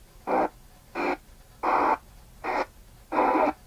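Sony ICF-SW35 portable radio's speaker giving five short bursts of station audio and static, about one every 0.7 s with quiet between, as its button tuning steps up through the AM band.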